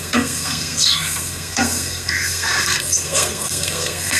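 Several short bird calls, with a few sharp clicks and a steady low hum underneath.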